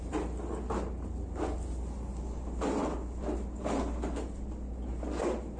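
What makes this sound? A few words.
knocks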